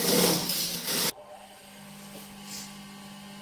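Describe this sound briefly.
Wood lathe motor running with a steady hum while a tool works the spinning walnut blank in two long spells of loud, hissy cutting.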